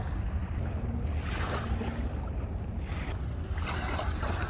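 Wind rumbling on the microphone at the seashore, with small waves washing in. The hiss swells about a second in and again near four seconds.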